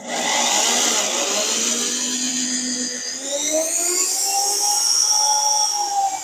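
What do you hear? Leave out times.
Corded electric drill running under load, boring a pilot hole through the metal floor of a pickup truck bed.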